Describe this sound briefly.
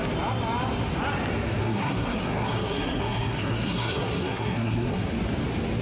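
Busy station concourse ambience: a steady low hum.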